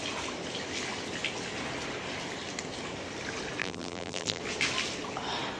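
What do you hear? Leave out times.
Water running steadily and splashing as a person washes for wudu, the ritual ablution before prayer.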